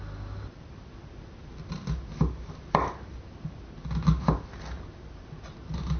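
Chef's knife cutting an onion on a wooden chopping board: a few irregular sharp knocks of the blade on the board, the loudest about three seconds in, with some duller low knocks between.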